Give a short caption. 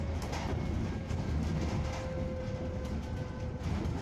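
Cabin ride noise of a Safra Businova city bus under way: a low rumble with a steady whine and a few light rattles.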